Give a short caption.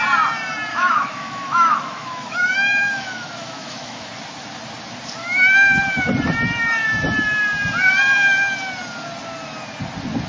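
Cats yowling at each other in a fight.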